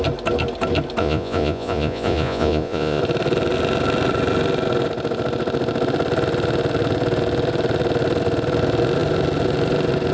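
Industrial sewing machine stitching through leather and its leather lining. It begins at a slower, stroke-by-stroke rhythm, then about three seconds in speeds up to a steady fast run, and stops shortly before the end.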